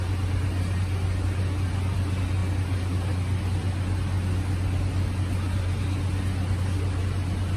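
A steady low hum over an even background hiss, with no distinct events.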